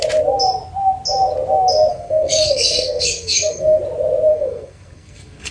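A dove cooing in a run of repeated, slightly wavering phrases, which stop about four and a half seconds in. Higher, short bird chirps come in between.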